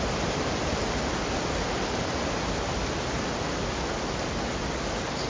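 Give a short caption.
Steady rush of whitewater cascading through a rocky gorge.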